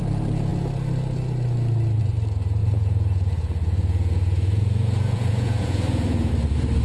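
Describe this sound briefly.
Polaris RZR side-by-side's engine running under way.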